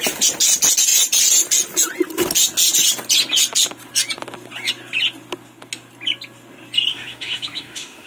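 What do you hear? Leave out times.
Pet budgerigars chirping in short calls.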